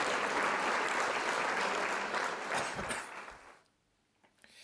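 Applause that fades out about three and a half seconds in, followed by a moment of silence and then faint room sound.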